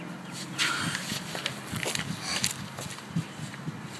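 Footsteps on a concrete garage floor with scattered light knocks and rustles of handling; the car's engine is not running.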